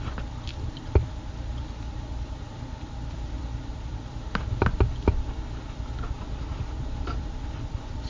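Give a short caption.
Handling noise from a handheld camera held against a wire-mesh cage.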